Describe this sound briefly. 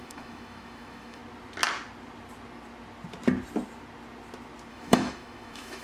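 Sharp metallic clinks and knocks from a tool and bolt hardware against an inline skate frame while it is being mounted to the boot.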